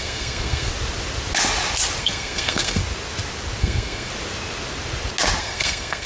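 Axe splitting a log on a chopping block: two sharp cracking strikes about four seconds apart, each followed by a few lighter knocks.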